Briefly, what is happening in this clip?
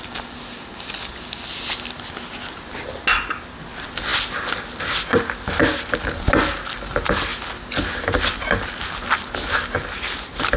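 Gloved hand pressing and squeezing crumbly butter cookie dough into a ball in a stainless steel bowl.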